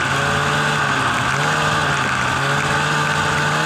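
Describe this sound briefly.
Snowmobile engine running steadily at trail speed, its pitch rising and falling a little several times as the throttle eases and opens.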